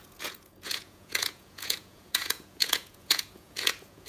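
Hand-held pepper mill grinding black peppercorns in a run of short twists, about two a second, stopping just before the end.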